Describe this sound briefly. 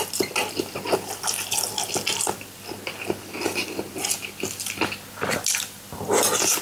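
Cutlery clinking and scraping on a dish, mixed with chewing, as someone eats a noodle salad. The clatters come irregularly and often.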